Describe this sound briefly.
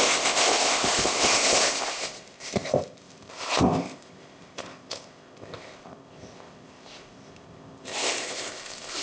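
Clear plastic bag crinkling and rustling as it is handled and pulled off a bowl of dough, in long noisy stretches with a few sharp knocks.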